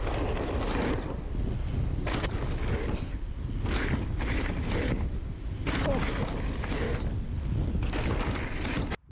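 Wind buffeting an action camera's microphone while a mountain bike rolls fast over a wet dirt jump track, with tyre noise and knocks and rattles from the bike over the bumps. It cuts off abruptly near the end.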